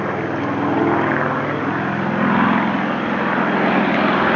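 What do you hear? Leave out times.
Boeing-Stearman PT-17 biplane's seven-cylinder Continental radial engine and propeller running steadily in flight.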